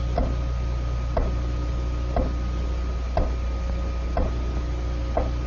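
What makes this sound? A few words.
clock ticking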